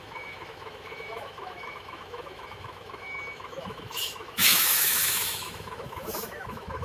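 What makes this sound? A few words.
truck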